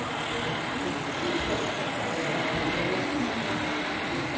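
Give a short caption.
Steady background noise of a model railway exhibition hall: a low, even rumble with faint murmuring voices.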